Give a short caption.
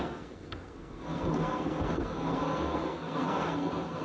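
Hand-cranked grain mill grinding whole grain into flour.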